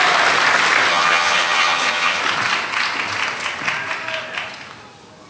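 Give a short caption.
Audience applauding.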